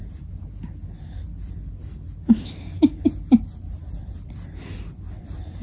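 A dog giving four quick, short grunts in a row, then one slightly longer low grunt near the end.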